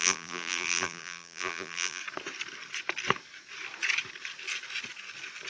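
Hamsters crawling about in a plastic tub: faint, irregular scratching and clicking of small claws on plastic.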